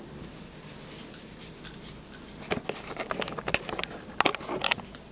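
Handling clatter at a dining table: a quiet first half, then from about halfway a run of sharp clicks and knocks, a few of them loud, as things on the table and the camera are handled.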